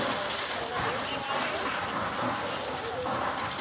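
Steady rushing hiss of a fire hose spraying water onto a burning house, with the fire's own noise mixed in and faint voices underneath.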